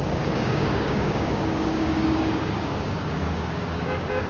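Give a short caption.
Road traffic passing close by.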